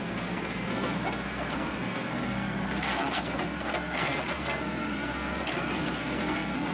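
Tracked skid steer's engine running loud, heard from the doorless cab as the machine moves forward with its bucket tilted down and digging into the dirt. Crunching and crackling from the bucket cutting the soil come through over the engine, more of them from about two and a half seconds in.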